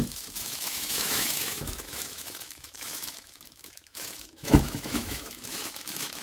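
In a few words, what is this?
plastic wrap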